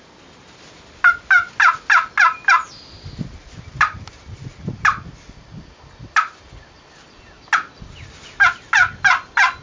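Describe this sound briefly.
Wooden turkey box call, handmade some fifty years ago, worked by hand in yelping runs.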